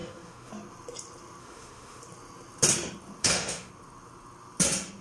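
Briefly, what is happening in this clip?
Tomato-and-spice broth boiling hard in an aluminium pot.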